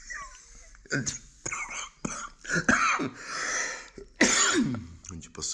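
A man coughing several times, with a few spoken words in between.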